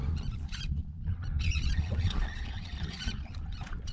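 Fishing reel being cranked in short spells of rapid clicking while a hooked fish is played, over a steady rumble of wind on the microphone.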